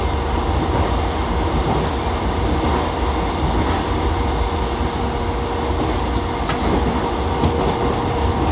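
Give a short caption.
Running noise of an E233-7000 series electric commuter train heard inside the passenger car at speed: a steady rumble of wheels on rail under a steady hum, with a few sharp clicks along the way.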